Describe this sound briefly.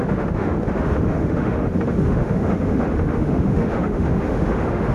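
Wind rushing over the microphone while riding along a road, a loud steady rush that covers the vehicle and traffic noise beneath it.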